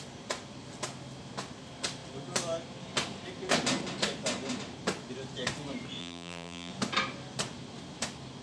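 A cloth being flicked and slapped against a generator's engine and metal canopy while it is dusted: sharp, irregular slaps, roughly one a second.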